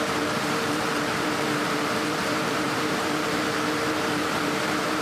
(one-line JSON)
{"title": "Berlin, Akademie der Künste, Hanseatenweg, Aircondition outside", "date": "2012-02-18 15:17:00", "description": "Akademie der Künste; aircondition", "latitude": "52.52", "longitude": "13.35", "altitude": "38", "timezone": "Europe/Berlin"}